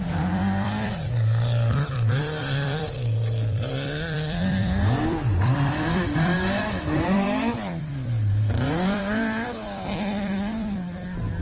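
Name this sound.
rally car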